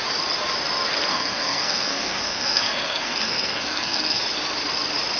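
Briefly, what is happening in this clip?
A steady, high-pitched chorus of insects makes a continuous drone, over a fainter band that pulses gently.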